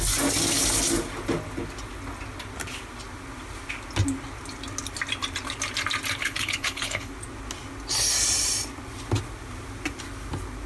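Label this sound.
pouring liquid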